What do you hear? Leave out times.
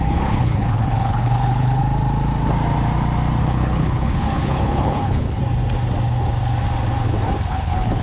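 Motor vehicle engine running steadily.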